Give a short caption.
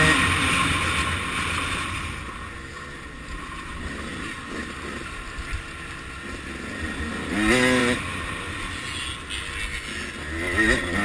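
1989 Suzuki RM250 two-stroke single-cylinder motocross engine, heard from a camera on the bike, revving up and backing off again and again as it is ridden hard round a dirt track.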